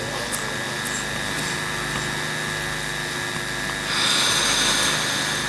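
Steady electrical hum and hiss of a public-address microphone system in a pause between recited Quran verses, with a breath drawn close to the microphone about three and a half seconds in.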